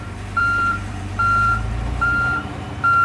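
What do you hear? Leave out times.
Crawler bulldozer's diesel engine running under a steady rumble.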